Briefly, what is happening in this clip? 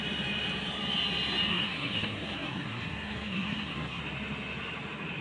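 Hyundai 245LR long-reach excavator's diesel engine running hard under load, with a high whine over the engine noise.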